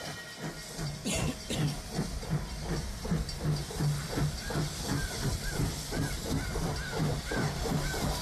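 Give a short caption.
Steam locomotive No. 2023 chuffing with steam hissing, an even rhythm of exhaust beats that grows steadily louder as the engine approaches and passes close by.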